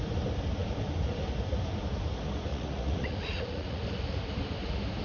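Steady low rumble of a moving escalator and the hall around it, with a brief faint voice about halfway through.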